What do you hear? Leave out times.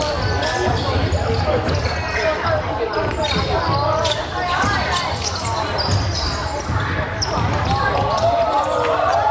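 A basketball dribbled on a hardwood court, with short bounces, under many young voices calling and shouting over one another, all echoing in a large sports hall.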